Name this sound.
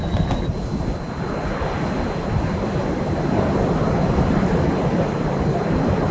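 wind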